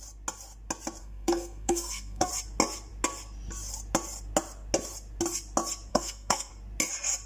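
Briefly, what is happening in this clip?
Stainless steel mixing bowl clinking and scraping against a utensil and the rim of a frying pan as cooked couscous is knocked out into the pan.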